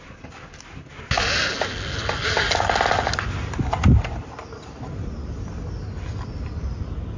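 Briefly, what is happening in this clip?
Makita cordless drill/driver driving a screw into a plastic battery-pack casing.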